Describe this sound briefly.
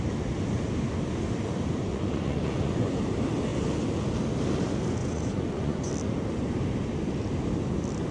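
Ocean surf breaking and washing over shoreline rocks, a steady loud rush with wind buffeting the microphone.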